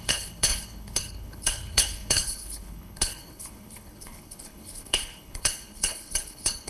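A utensil stirring flour and spices in a glass mixing bowl, clinking against the glass in quick, irregular taps, each with a short ringing after it, with a lull around the middle.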